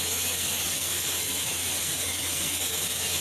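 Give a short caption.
TIG welding arc on a carbon steel pipe joint.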